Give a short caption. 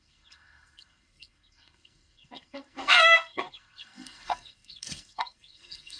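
Newly hatched chicks peeping in short, high chirps under a broody hen.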